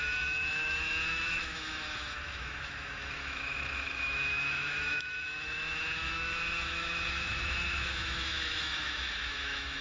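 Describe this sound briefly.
Racing go-kart engine heard from onboard, its pitch climbing as it accelerates and falling back several times as it slows, over and over around the track. A steady high whine runs above the engine.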